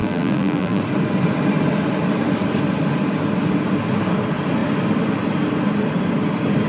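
Freight train of autorack cars rolling steadily past, a continuous rumble of wheels on rail heard from inside a car, with brief high clinks at the start and about two and a half seconds in.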